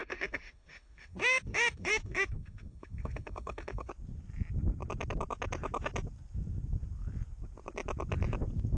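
Duck quacking: four loud, drawn-out quacks about a second in, between fast chattering runs of quacks that come and go, over a steady low rumble of wind on the microphone.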